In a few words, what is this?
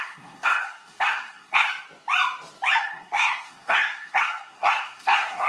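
dog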